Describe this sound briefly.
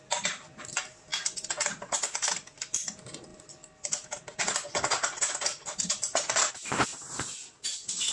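Repeated metal clicks, clacks and knocks from handling an aluminium tripod's telescoping legs and locking pins.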